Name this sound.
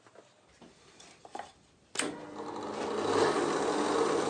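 drill press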